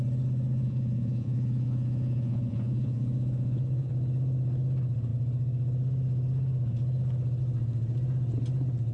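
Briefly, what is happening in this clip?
Off-road rock-crawling truck's engine running at low, steady revs as it creeps up a rocky hill climb.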